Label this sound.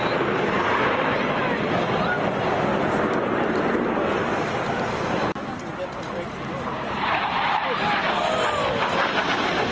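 jet aircraft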